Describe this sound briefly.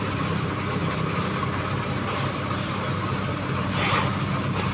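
Steady low mechanical drone, like an engine or blower running, with no change in pitch.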